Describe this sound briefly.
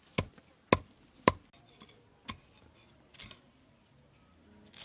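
A large kitchen knife chopping on a wooden cutting board, slicing lemongrass and green chilies.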